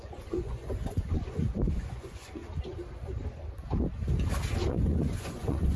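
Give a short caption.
Wind buffeting the microphone in gusts on a small boat in choppy water, with scattered knocks and rustles as a gill net is hauled in by hand over the side.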